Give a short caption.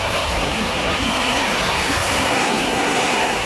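Small sea waves washing in over sand and pebbles and draining back, with wind rumbling on the microphone.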